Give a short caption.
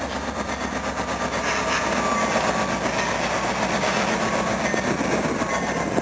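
CSX diesel freight train of tank cars rolling past, with steady wheel noise and clickety-clack over the rail joints.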